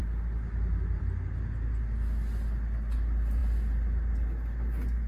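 A low, steady rumble that eases off near the end.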